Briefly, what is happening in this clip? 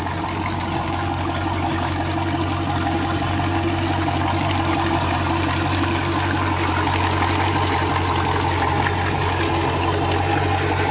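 Rebuilt sterndrive boat engine idling steadily on a garden-hose flushing attachment, running smoothly and sounding good. Fresh water pours and splashes from the outdrive and propeller onto the pavement.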